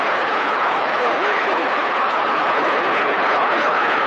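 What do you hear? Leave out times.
CB radio receiver on channel 28 open on a weak long-distance skip signal.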